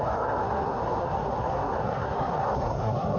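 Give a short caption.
Insects calling in woodland.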